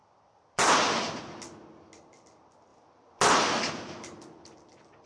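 Three shots from a Zastava M85 PAP AK pistol in 5.56/.223: the first about half a second in, the next two about two and a half and two seconds apart. Each shot rings out and fades over about a second, with a few light clicks after it.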